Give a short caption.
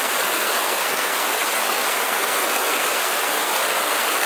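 Waterfall in three strands plunging into a pool: a loud, steady rush of falling water.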